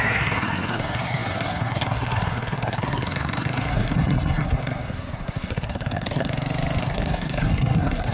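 Quad ATV engine running steadily out on the ice at a distance, a low hum with two brief louder surges about four and eight seconds in.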